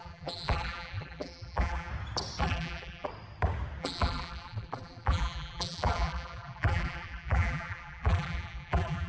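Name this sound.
basketball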